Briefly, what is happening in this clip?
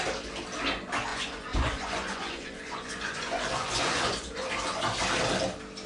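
Water sloshing and splashing in a metal basin as something is washed and wrung by hand, in irregular swishes, several of them louder.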